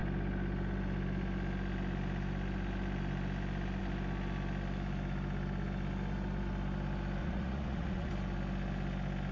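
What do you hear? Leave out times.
John Deere 4400 compact tractor's three-cylinder diesel engine running steadily under way, heard from the driver's seat.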